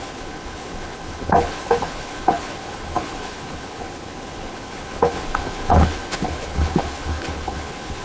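Scattered faint knocks and clicks, about ten short taps spread over several seconds, over a quiet background.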